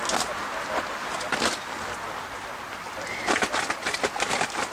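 Fishing gear being handled at the water's edge: sharp knocks and clatters, one near the start, a couple about one and a half seconds in, then a quick run of them from about three and a half seconds on.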